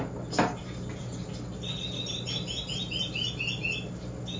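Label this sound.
kitten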